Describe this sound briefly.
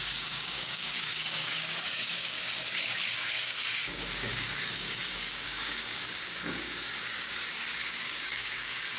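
Pork chops sizzling steadily in hot oil in a nonstick frying pan.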